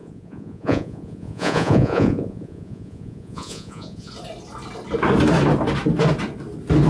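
Water being scooped from a plastic bucket and poured into plastic gallon jugs at a sink, in a few short splashy spells with pauses between. Light plastic knocks and clicks near the end.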